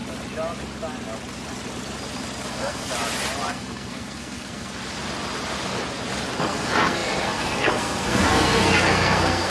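Motor boat engine running steadily at low speed with water lapping against the hull, swelling louder for about a second near the end.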